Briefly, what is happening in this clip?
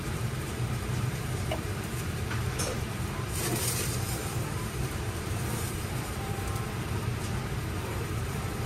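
Steady low hum of a restaurant ventilation fan, with a few faint clicks.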